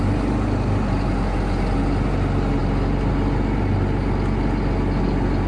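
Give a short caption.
Heavy diesel engine of logging equipment idling steadily.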